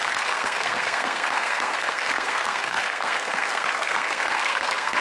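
Audience applauding: many hands clapping steadily in a room.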